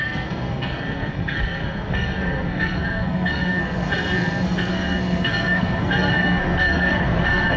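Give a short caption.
An electric commuter train approaching the platform.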